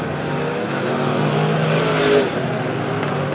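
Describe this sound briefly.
Engines of stock cars racing around a dirt oval track, a steady drone. Several times the note swells and fades as cars pass by.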